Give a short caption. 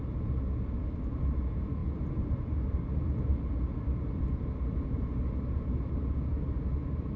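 Steady low rumble of a car driving at highway speed, heard from inside the cabin: road and engine noise.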